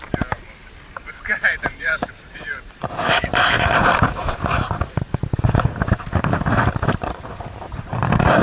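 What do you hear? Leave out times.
Camping gear being handled and packed: rustling and scraping of a foam sleeping mat, a backpack and plastic bags, coming in irregular bursts with quiet stretches between.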